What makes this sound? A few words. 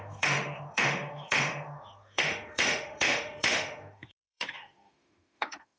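hammer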